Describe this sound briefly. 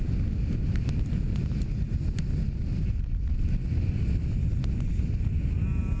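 Wind buffeting the microphone of a handheld action camera as a snowboarder rides downhill, a steady low rush with scattered clicks.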